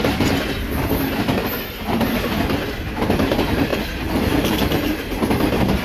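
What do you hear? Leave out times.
Pakistan Railways express train passing close at speed.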